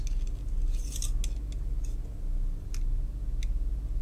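Steel vernier caliper being slid and set against a knife: light metallic clicks and scrapes, a quick cluster near the start and again about a second in, then single ticks every second or so. A steady low hum runs underneath.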